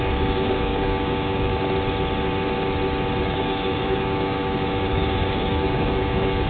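Steady electrical hum with several fixed tones over an even hiss, unchanging throughout.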